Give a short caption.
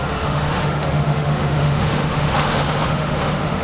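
Cabin sound of a city bus under way: the engine and drivetrain drone as a steady run of low tones that shift in pitch, over road rumble, with faint thin higher tones.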